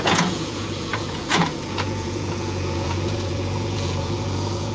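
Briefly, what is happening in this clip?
JCB 3DX backhoe loader's diesel engine running steadily under load while the backhoe bucket digs and scoops soil.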